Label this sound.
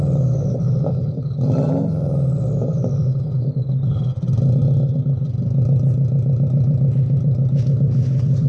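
car exhaust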